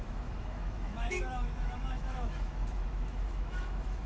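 Steady low rumble of idling coach buses and street traffic. A voice calls out briefly just over a second in.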